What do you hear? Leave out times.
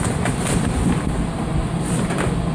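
A person moving about a basement: scattered light knocks and clicks of footsteps and handling over a low background hum.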